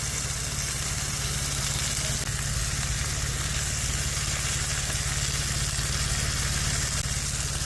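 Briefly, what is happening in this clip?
Pork belly and vegetables sizzling on a hot round griddle pan, a steady frying hiss.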